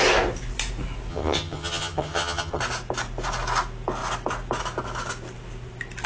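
A clear hard-plastic display case sliding briefly across a wooden tabletop, then faint, scattered small clicks from handling.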